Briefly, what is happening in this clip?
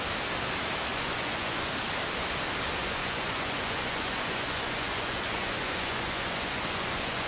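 Steady TV-static hiss, the 'sandstorm' noise of an untuned analog television, even and unchanging throughout and strongest in the upper range.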